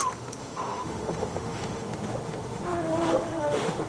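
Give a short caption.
Newborn Boxer puppies squeaking and whining.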